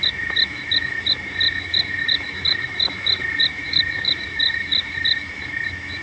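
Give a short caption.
Insects chirping in a steady chorus.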